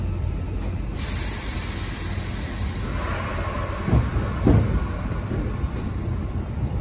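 MBTA Red Line 1500-series subway train releasing its air brakes: a sudden loud hiss about a second in that slowly fades over several seconds, over a steady low rumble, with two brief low swells midway as the train begins to pull out.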